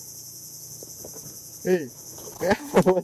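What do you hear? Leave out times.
Steady, high-pitched insect chorus from the mangrove.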